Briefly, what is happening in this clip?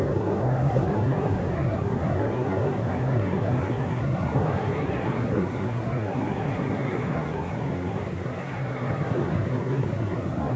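Lava fountain erupting in Kilauea's summit crater: a steady, rumbling roar of gas-driven spatter that swells now and then.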